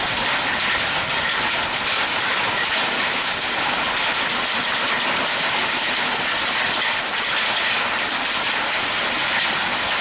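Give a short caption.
Heavy rain falling steadily in a dense hiss.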